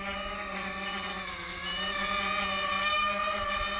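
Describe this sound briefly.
Eachine Racer 180 tilt-rotor racing quadcopter's motors and propellers whining in flight.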